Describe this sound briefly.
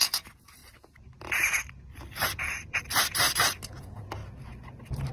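Short hisses of a silicone grease aerosol can sprayed at the door seal and latch, among scraping and rubbing handling noises on the rubber seal and door.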